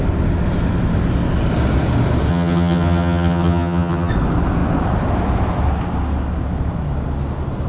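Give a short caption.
Road traffic with heavy diesel trucks and cars going by: a low, steady engine sound and tyre noise that grow louder and fade again as the vehicles pass.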